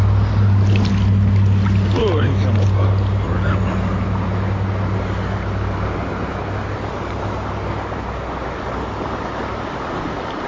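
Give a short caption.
Stream water running, a steady rush.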